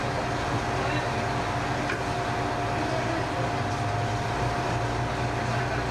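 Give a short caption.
Idling diesel engine of a Mizushima Rinkai Railway MRT300 railcar standing at a station, a steady hum with a constant whine.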